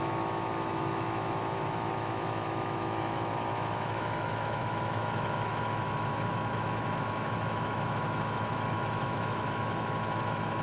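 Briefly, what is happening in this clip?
Portable 12-volt air compressor, wired to the vehicle's battery, running steadily as it pumps up a 4WD tyre from just under 25 psi toward 40 psi.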